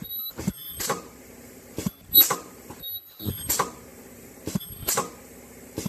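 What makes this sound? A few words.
ultrasonic welder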